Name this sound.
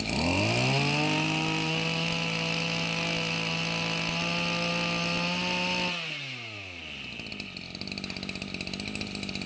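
brush cutter engine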